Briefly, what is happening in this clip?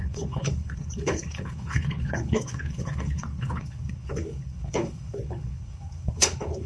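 Rice boiling hard in a metal pot over a gas burner: a steady low rumble with many small bubbling pops on top.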